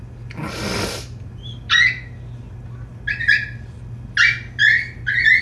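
Shiba Inu puppy yipping and whining in short high-pitched calls during rough play, about six calls from one and a half seconds in, coming closer together toward the end. A short burst of noise comes about half a second in.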